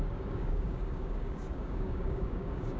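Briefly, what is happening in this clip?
Car driving at a steady cruising speed on a paved road: tyre and engine noise heard from inside the cabin, with a steady low hum.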